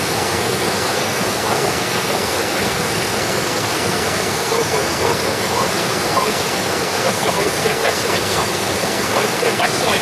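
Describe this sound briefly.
Small waterfall: water pouring steadily over a low rock ledge into a river pool, a continuous even rush.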